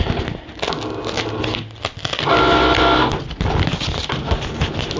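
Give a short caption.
Paper crackling and crinkling as a sublimation-printed adhesive vinyl sticker is peeled off its sheet by hand. Behind it a Cricut Maker cutting machine whirs in three short runs.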